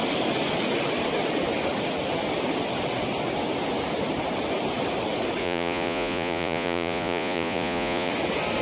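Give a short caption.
Muddy floodwater rushing and pouring in a steady noise.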